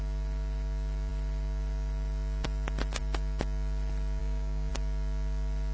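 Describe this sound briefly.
Steady electrical mains hum: a low, unchanging drone with a buzzy edge.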